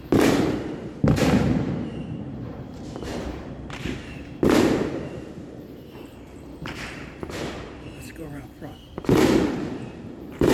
Sound effects > Natural elements and explosions
FRWKComr-Samsung Galaxy Smartphone, CU Fireworks, Whistling, Crackling, Exploding Nicholas Judy TDC
Fireworks whistling, crackling and exploding. Could also be used for battle ambience. Some distant crickets in background. Nighttime